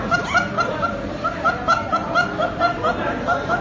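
Rapid, high-pitched snickering laughter: a run of short, even 'heh' sounds, about four a second.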